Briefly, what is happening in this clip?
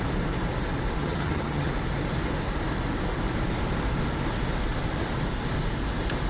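Steady in-cabin road noise of a car cruising at expressway speed: tyres on wet asphalt with low engine and wind rumble.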